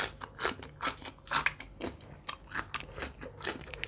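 Raw water spinach (morning glory) stem being bitten and chewed, a quick run of crisp crunches, several a second.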